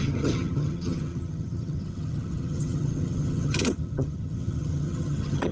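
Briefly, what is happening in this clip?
A Jeep's engine idling steadily as it creeps forward in a queue, heard from inside the cab, with a few sharp knocks.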